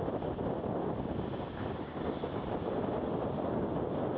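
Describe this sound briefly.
Wind buffeting the microphone of a camera carried on a moving bicycle, a steady loud rushing noise.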